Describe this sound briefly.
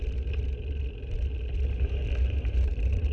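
Wind buffeting the microphone of a bicycle-mounted camera, with a steady deep rumble and road noise from the moving bike and a couple of sharp ticks.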